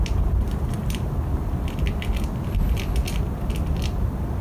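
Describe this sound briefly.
Cat eating wet food from a small dish.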